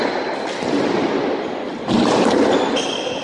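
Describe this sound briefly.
Squash rally.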